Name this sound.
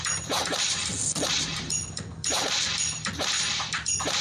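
clanging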